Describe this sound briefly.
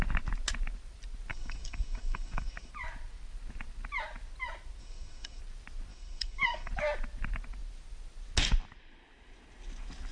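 American foxhound baying on a fox hunt: several drawn-out, yelping calls.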